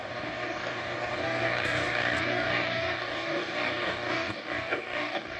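1964 Ford Galaxie car radio coming up through its speaker with a steady electrical hum and hiss, swelling after a second or so, with a few soft clicks near the end as it is tuned before a station comes in.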